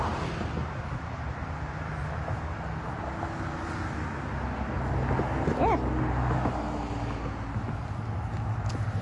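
Steady outdoor background of road traffic, a low engine hum under a rushing noise, swelling a little in the middle. A brief voice-like sound breaks in about five and a half seconds in.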